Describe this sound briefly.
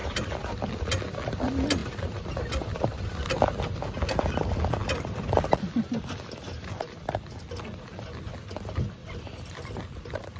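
Horse-drawn cart moving across grass: the horse's hooves on turf, with the metal fittings of the harness and cart clinking and rattling in irregular sharp clicks over a low rumble.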